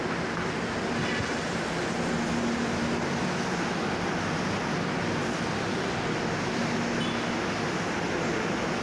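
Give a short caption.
Metro train standing at the platform, a steady running noise of its machinery.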